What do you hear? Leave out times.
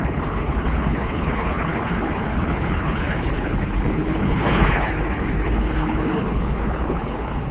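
Steady vehicle and road noise.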